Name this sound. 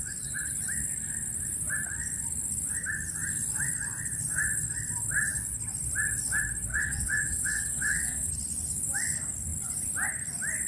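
animal calls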